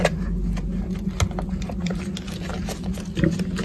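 Scattered small clicks and rustling of gloved hands working rope into the spark-plug hole of a Stihl MS 210 chainsaw and handling the saw, over a faint steady low hum. The rope is being packed in to jam the piston so the clutch can be undone.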